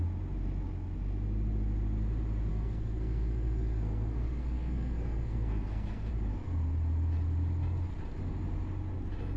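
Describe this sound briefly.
London bus DLE30026's diesel engine, heard from inside the cabin as the bus is driven hard.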